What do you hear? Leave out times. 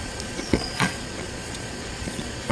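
Scattered sharp clicks and taps, about seven in all, as the parts of a generator inlet box are handled and fitted together by hand.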